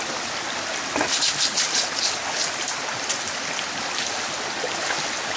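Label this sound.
water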